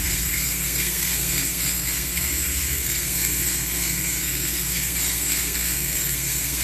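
Steady background hiss over a low hum, with no distinct sounds: room tone.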